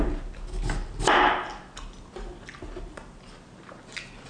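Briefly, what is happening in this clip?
Crisp crunching of raw jicama: crunchy chewing of jicama pieces, and a knife cutting a slice from a large jicama on a wooden cutting board.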